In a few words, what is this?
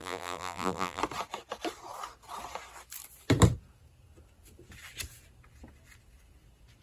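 glue bottle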